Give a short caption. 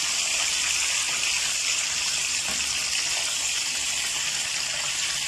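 Tuna pieces frying in hot oil in a pan: a steady sizzle that slowly fades.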